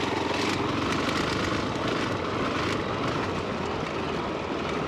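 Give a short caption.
Honda CRF450L's single-cylinder four-stroke engine running steadily as the dual-sport bike rides along a dirt track at around 35 km/h.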